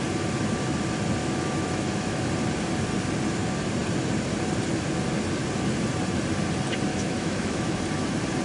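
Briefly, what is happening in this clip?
Steady cabin noise inside a Boeing 777-300ER on final approach: the GE90-115B engines' drone and rushing air, with two steady high tones over it.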